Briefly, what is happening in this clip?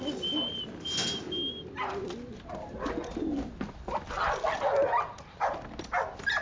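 Pigeons cooing.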